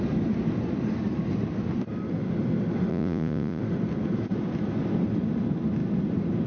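Jet airliner cabin noise: the steady, loud rumble of the engines and rushing air heard from a window seat over the wing while the plane climbs through cloud.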